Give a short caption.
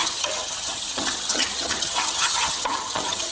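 Eggs sizzling as they fry in oil in a non-stick pan, with a wooden spatula scraping and knocking against the pan as it scrambles them.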